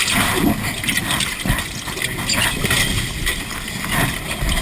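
Sunfish sailboat under way on choppy water: water splashing against the hull, with irregular clicks and knocks from the boat and its fittings.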